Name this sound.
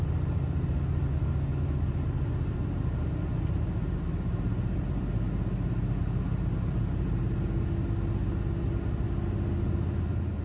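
train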